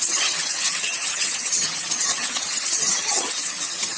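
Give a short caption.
Chopped onion sizzling in hot oil with panch phoron in a kadai, stirred now and then.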